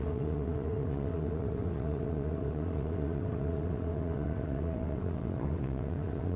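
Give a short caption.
Amphibious excavator's engine running steadily with a constant whine, and a few short knocks.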